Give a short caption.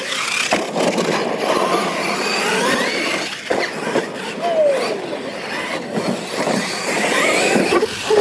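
Losi LMT radio-controlled monster trucks racing on dirt, their brushless electric motors whining up and down in pitch. The tyres scrabble on the dirt, with several sharp knocks as the trucks hit ramps and land.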